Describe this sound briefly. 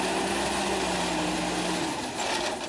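Natural-gas automated side-loader garbage truck emptying carts: the engine revs up and falls back again and again as it drives the hydraulic lifting arm, with clanks of the cart against the arm and body.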